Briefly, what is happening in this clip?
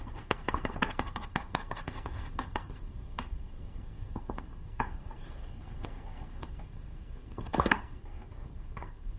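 White chalk scraping across a small green chalkboard in a few quick strokes.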